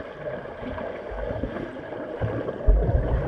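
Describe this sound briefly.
Underwater swimming-pool sound through a submerged camera: muffled rushing and churning of water as a swimmer swims front crawl, with irregular low thumps scattered throughout.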